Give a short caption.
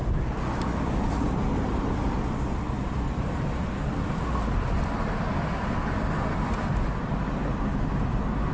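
Nissan Primera driving along a road.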